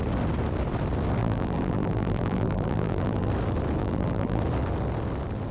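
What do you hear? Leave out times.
Wind rushing over the microphone of a camera on a moving motorcycle: a loud, steady roar, heaviest in the low range.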